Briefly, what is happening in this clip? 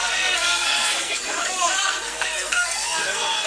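Many voices talking and calling out over one another: a crowd chattering.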